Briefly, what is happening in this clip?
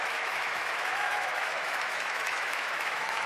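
A large arena audience applauding steadily, easing off slowly over the half minute.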